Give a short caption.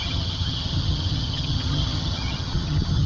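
Steady low outdoor rumble with a couple of faint bird chirps.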